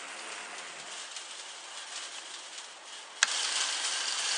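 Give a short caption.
A 1:24 scale model tram's electric motor and gear drive running, a steady whir with a high gear whine.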